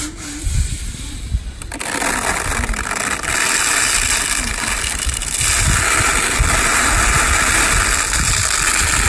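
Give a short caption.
Acacia lasiocalyx seed being poured from a height through the wind to winnow out leaves and chaff: a steady hissing patter of small hard seeds falling.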